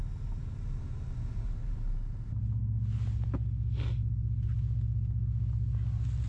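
Toyota Tacoma pickup engine running with a low, steady rumble that gets louder about two seconds in and holds there, with a few short hisses over it.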